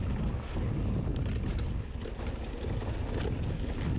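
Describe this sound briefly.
Mountain bike riding along a dirt trail, with heavy wind buffeting on the microphone, tyre noise, and many small clicks and rattles.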